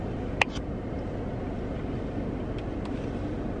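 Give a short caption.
Steady low rumble, like a vehicle's engine heard from inside.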